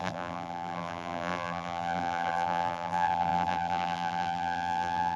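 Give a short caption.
Two drift cars sliding in tandem, their tyres squealing steadily while their engines rev hard, pitch rising and falling with the throttle.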